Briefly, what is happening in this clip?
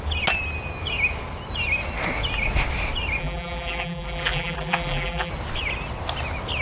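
Outdoor ambience of birds chirping and calling, over a low steady rumble.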